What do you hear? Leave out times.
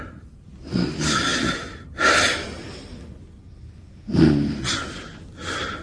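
A sleeping woman breathing heavily through her mouth: about six loud breaths in and out, two of them with a low snoring rasp.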